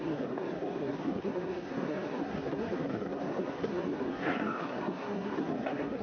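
Steady rushing wind noise on the microphone. About four seconds in comes a single short tone falling in pitch, like a whistle, and a brief click soon after.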